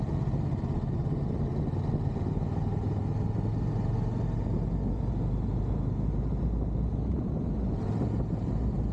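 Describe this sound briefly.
Honda Rebel 500's parallel-twin engine running steadily at cruising speed as the motorcycle rides along, with a continuous rushing noise above it.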